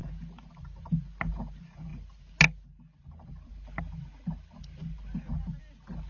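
Low rumble of a boat under way at sea, with irregular knocks and one sharp, loud crack about two seconds in.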